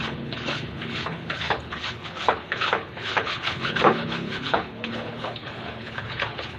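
Brisk scraping strokes by hand, about four a second, thinning out after about five seconds.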